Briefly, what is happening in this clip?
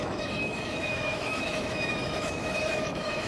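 Double-stack intermodal freight train's well cars rolling past at close range: a loud, steady rush of wheels on rail with a constant high-pitched wheel squeal running through it.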